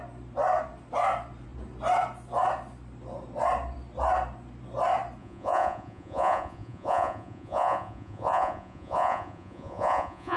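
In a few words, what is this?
dog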